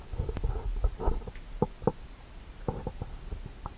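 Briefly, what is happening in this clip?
Handling noise.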